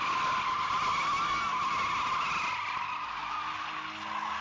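BMW convertible's rear tyres squealing continuously as the car drifts in circles, spinning the wheels, with the engine held at steady high revs underneath. The squeal eases slightly about four seconds in, then comes back.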